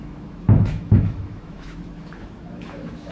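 Two heavy thumps about half a second apart, a little over half a second in, over a faint steady low hum.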